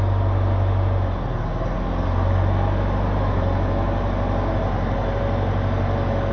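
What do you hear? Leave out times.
Farmall Cub tractor's four-cylinder gasoline engine running steadily as the tractor drives in.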